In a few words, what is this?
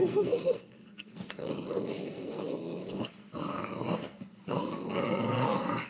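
dog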